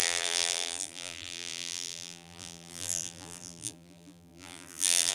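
Small letter tiles clattering and sliding over a table as they are mixed by hand, in a louder spell of shuffling near the start and another near the end, with quieter rattling between. A steady low hum runs underneath.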